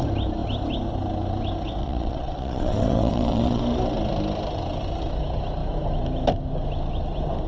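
An engine idling steadily, with a single sharp click about six seconds in.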